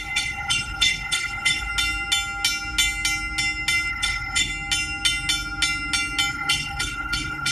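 Drawbridge traffic-gate warning bell ringing rapidly and evenly, about four strikes a second, with a steady ringing tone under the strikes. It warns that the bridge is open and the gates are down.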